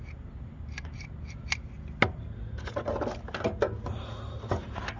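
Oil filter pliers clicking and scraping as their metal jaws are worked around the engine's spin-on oil filter: a few sharp clicks in the first half, then a spell of rattling scrapes.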